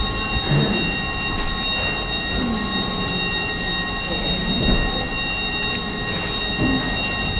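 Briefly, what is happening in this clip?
Council chamber division bells ringing without a break, the signal calling councillors to take their places for a recorded vote.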